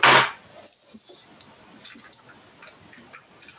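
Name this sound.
voice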